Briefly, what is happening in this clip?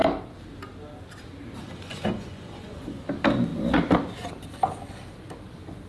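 Sharp knocks and clatters of wooden pieces and hand tools being handled and set down.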